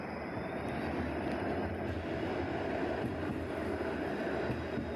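Bombardier Flexity Outlook low-floor streetcar passing close by: a steady rumble of steel wheels on rails over a low hum, growing a little louder about a second in, with a few sharp clicks in the second half.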